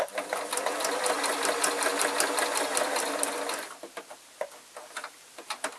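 Electric domestic sewing machine stitching at speed through layered fabric and wadding, a rapid, even run of needle strokes that stops about three and a half seconds in. A few light clicks follow.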